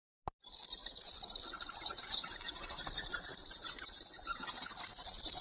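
High-pitched insect trilling, like a cricket chorus: a dense, rapid, steady pulsing that starts about half a second in, just after a single brief click.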